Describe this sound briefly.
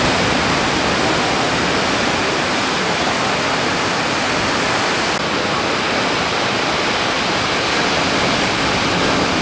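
Ocean surf breaking on a beach: a steady rush of wave noise with no distinct events.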